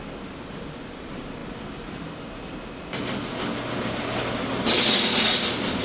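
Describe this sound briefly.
Steady machine noise in an embroidery workshop.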